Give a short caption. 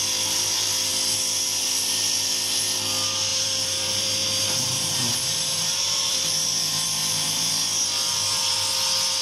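Table saw running while ripping a strip from a hardwood board fed past featherboards, a steady motor tone under the hiss of the cut.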